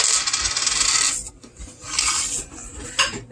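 A US nickel tossed for heads or tails lands on a wooden table with a sharp clink and spins, making a rapid metallic rattle for over a second. A shorter burst of rattling follows about one and a half seconds in.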